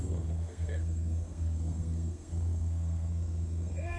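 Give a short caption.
A loud, steady low rumble, broken by a few brief dips, with faint voices in the background.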